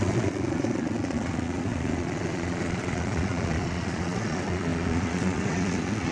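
JR205 electric commuter train running across a railway viaduct overhead, its wheels and running gear giving a steady rush of noise, mixed with street traffic and light motorbike engines below.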